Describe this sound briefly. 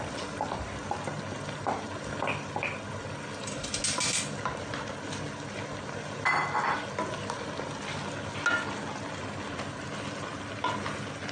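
Wooden spatula stirring and tossing noodles and vegetables in a pot.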